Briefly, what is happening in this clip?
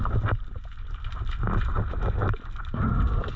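Muffled underwater rumble with frequent knocks and gurgles from water and handling against a diver's camera housing, with a faint steady whine underneath.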